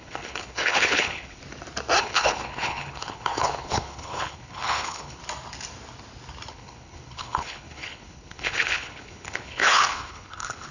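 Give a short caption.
Close-up rustling, clicking and tapping of small plastic and silicone containers being handled, and sequins and beads being shaken out of them onto slime in a glass dish.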